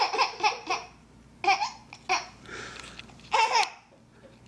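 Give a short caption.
Baby belly-laughing in bursts.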